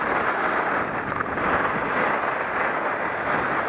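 Skis running over firm groomed corduroy snow, mixed with wind on the microphone: a steady noise with no distinct events.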